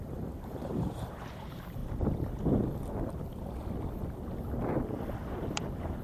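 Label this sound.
water lapping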